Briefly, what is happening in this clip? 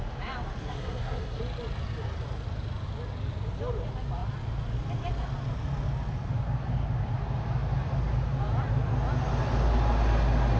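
Road traffic passing close by.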